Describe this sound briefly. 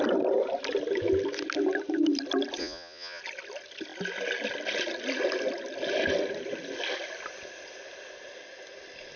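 Water gurgling and bubbling around a camera held underwater, with scattered sharp clicks.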